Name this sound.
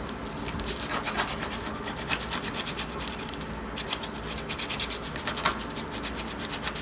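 bone folder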